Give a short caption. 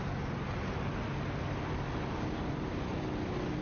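Large truck engine running steadily, a loud low drone with road and wind noise over it.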